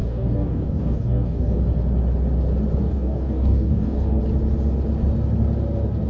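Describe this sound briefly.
Volvo B7RLE bus diesel engine with its ZF Ecomat automatic gearbox, running under way with a continuous low rumble.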